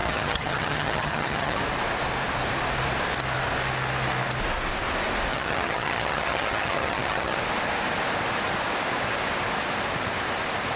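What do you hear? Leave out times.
Steady, even rush of water noise, loud and unchanging throughout, like heavy rain or running water.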